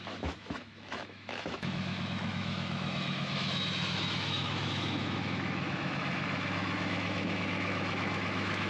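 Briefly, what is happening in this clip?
Footsteps crunching on snow-covered steps.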